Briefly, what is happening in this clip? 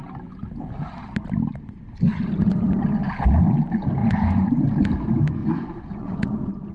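Muffled underwater noise picked up by a submerged camera: water churning and gurgling in an uneven low rumble, with irregular clicks and knocks throughout.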